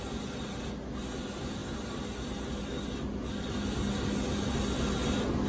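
Wide-format inkjet printer running a print job on embossed wallpaper roll, its print-head carriage sweeping across with a steady whirring hiss. The hiss briefly dips about every two seconds and grows louder toward the end.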